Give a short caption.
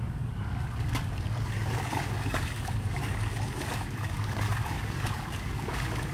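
Water buffalo wading through shallow water, its legs splashing again and again, over a steady low rumble.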